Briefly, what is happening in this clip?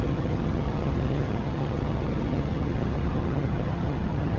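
Trains standing in a station train shed: a steady low hum and rumble.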